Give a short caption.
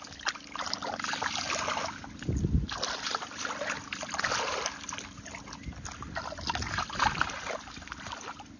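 Rubber boots squelching and sloshing through shallow water and soft mangrove mud in irregular wading steps.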